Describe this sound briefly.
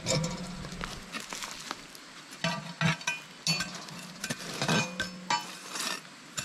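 Cast-iron Dutch oven and its wire bail handle clinking and clanking as it is handled on the campfire coals: a string of sharp metal knocks, some ringing briefly.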